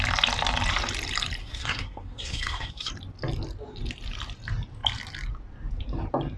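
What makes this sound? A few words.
pouring water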